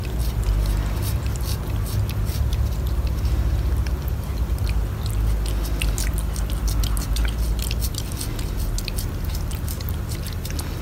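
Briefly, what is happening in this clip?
A cat licking Ciao Churu purée from a squeezed tube: a fast run of small wet licking and smacking clicks, over a low steady hum.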